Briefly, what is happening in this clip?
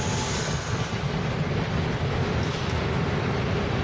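An R62A New York City subway train pulls into an underground station and brakes to a stop, wheels and brakes rumbling and squealing faintly.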